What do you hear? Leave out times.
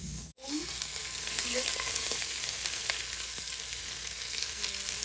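Beef with onion and garlic sizzling in hot oil in a pressure cooker pot, a steady frying hiss.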